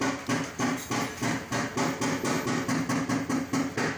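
Rapid, regular metallic knocking, about three blows a second, each with a short ring, starting a moment in.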